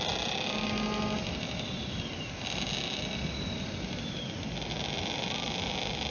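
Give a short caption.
Radio-controlled scale tipper truck driving over a sand track, under steady outdoor background noise.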